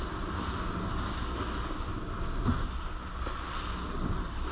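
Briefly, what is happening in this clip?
Motorboat running at speed on open sea: a steady engine drone under the rush of hull wash and spray, with wind buffeting the microphone.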